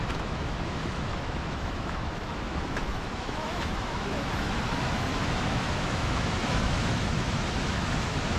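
Ocean surf washing and breaking on a rocky shore, a steady rush mixed with wind buffeting the microphone. It swells briefly louder twice, about two and a half and three and a half seconds in.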